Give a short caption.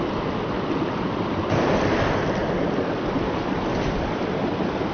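River rapids rushing steadily, with wind rumbling on the microphone.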